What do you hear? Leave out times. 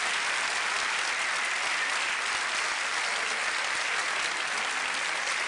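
Audience applauding steadily, a dense clapping that fills the hall.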